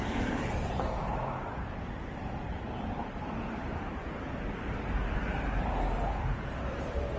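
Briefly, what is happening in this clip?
Street traffic: motor vehicles running and passing.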